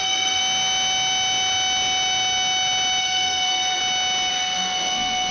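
70mm electric ducted fan on an RC jet whining at a steady high pitch in flight, with rushing air, heard up close on the airframe. The pitch holds level, easing slightly only at the very end.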